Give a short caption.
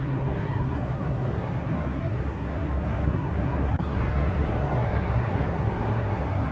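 Light single-engine propeller planes, a Piper PA-28 Archer and a Cessna 172S, each with a four-cylinder Lycoming engine, climbing out overhead after take-off.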